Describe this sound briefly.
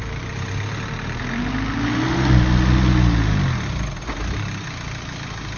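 Small cargo truck's engine running under load and revved up and back down several times.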